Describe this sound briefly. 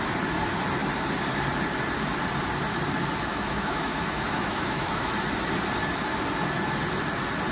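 French fries production line machinery running steadily: motors and belt conveyors with a constant whine over a rushing hiss.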